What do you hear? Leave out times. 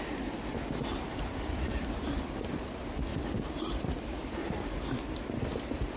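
Footsteps crunching and thudding in deep fresh snow, irregular and uneven, over a steady low rumble of outdoor background noise.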